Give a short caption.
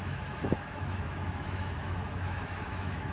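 Steady low drone of a boat's engine, heard on board while underway.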